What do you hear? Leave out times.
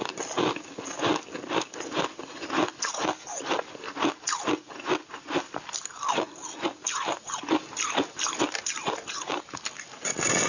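A block of white frost ice being bitten and chewed in big chunks, a dense run of crisp crunches and crackles.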